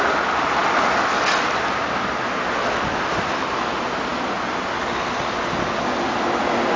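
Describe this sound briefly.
Steady road traffic noise on a city street.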